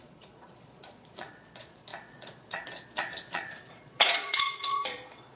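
Hydraulic shop engine hoist being pumped to lift an engine: a run of sharp metallic clicks, about three a second, with a faint ringing between them, then a loud metallic clank near the end that rings on for about a second.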